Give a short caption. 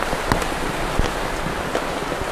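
Holy water pattering and splashing down steadily.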